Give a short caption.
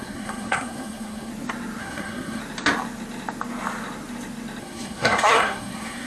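Intermittent sharp metallic clinks and knocks of tools against a water-supply pipe fitting in the wall, a few spread across the time.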